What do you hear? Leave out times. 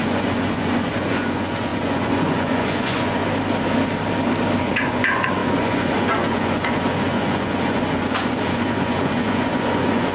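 Bakery dough mixer running steadily with a low motor hum as its hook turns through a bowl of dough.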